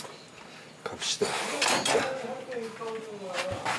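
Stainless-steel bowls and dishes being handled at a kitchen sink: a few separate clinks and knocks, most of them in the first two seconds.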